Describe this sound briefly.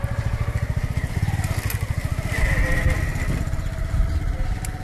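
A small engine running steadily, a fast, even low throb.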